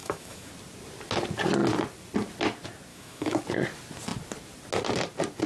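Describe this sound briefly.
Clear plastic 6-quart tubs being handled and shifted: a scatter of clicks, light knocks and short plastic rustles.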